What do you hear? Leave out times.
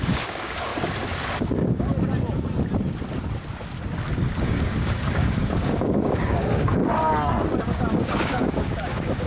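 Water sloshing and splashing as a herd of long-horned cattle swims across a river, under steady wind noise on the microphone.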